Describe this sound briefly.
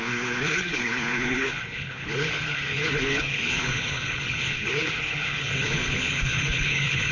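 Motocross dirt bike engine revving hard, its note climbing and dropping again and again as the rider accelerates, shifts and backs off around a dirt track.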